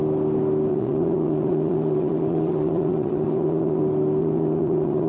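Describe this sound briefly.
Boat motor running steadily under way, a loud, even hum whose pitch holds constant.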